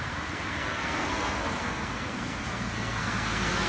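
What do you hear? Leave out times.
A road vehicle passing close by.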